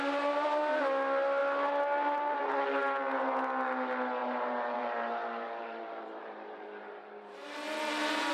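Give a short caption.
Pro Nitrous drag-racing motorcycles idling at the starting line.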